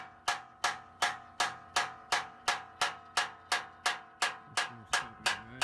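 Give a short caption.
Metal struck repeatedly against metal to tang a honey bee swarm, the old way of making a swarm settle.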